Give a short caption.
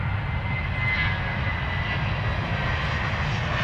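Airbus A320 jet airliner climbing out after takeoff.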